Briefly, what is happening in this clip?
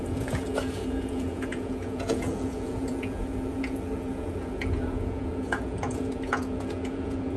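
Hot oil sizzling in a wok with scattered crackles and pops as battered cauliflower fritters are deep-fried and lifted out with a wire skimmer, over a steady low hum.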